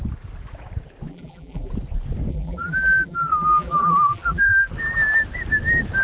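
A person whistling a tune, beginning about two and a half seconds in: a clear line of held notes that step up and down and waver slightly. Wind rumbles on the microphone underneath.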